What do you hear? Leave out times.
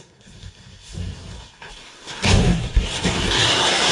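Light clicks and rustling from handling wire.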